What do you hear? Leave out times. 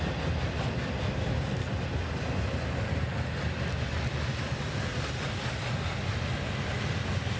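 Double-stack intermodal container train's well cars rolling past at speed: a steady, heavy low rumble of steel wheels on the rails.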